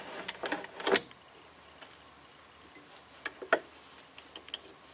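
A few sharp metal clicks and light knocks with quiet stretches between, as bushings and pen blanks are fitted on a lathe's pen mandrel and the tailstock is slid up against them.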